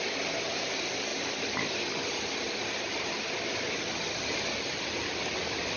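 Steady, even hiss of room noise with no clear mechanical rhythm, and one faint tap about one and a half seconds in.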